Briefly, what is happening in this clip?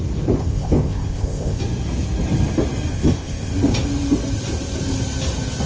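Steam-hauled train of coaches rolling slowly past, wheels clicking irregularly over rail joints above a steady low rumble.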